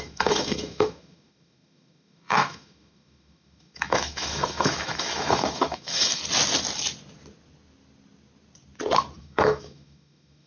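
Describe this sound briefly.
Handling noise from unboxing a mini spray gun.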